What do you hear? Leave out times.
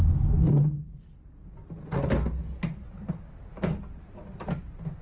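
Knocks and clunks from an opened battery charger's casing being tipped, turned and set down on a wooden bench.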